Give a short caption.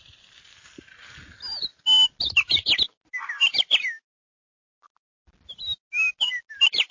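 A small songbird chirping: clusters of quick, downward-sliding twitters, about three groups, with silence between them.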